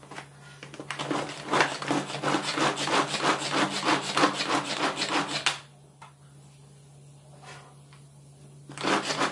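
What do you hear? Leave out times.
Manual pull-cord food chopper spinning its blades through onions in a plastic bowl.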